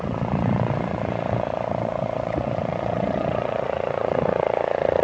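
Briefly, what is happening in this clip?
Helicopter with a ducted tail fan flying close by: steady rotor and turbine noise that grows louder as it approaches.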